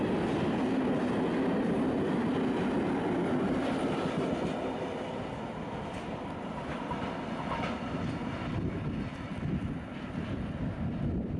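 Freight train of loaded open coal wagons passing at speed, wheels clattering over the rail joints in a loud, continuous rumble that eases off over the second half as the train draws away.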